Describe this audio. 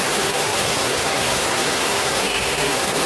Sound effects > Human sounds and actions
Trevi Fountain Rome2022
Recording made in front of Rome's Trevi Fountain in mid-morning with few people around.
fountain, Rome, Trevi